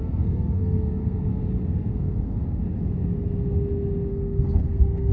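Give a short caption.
Airbus A319 cabin noise on short final and landing: steady engine and airflow noise with a held engine tone.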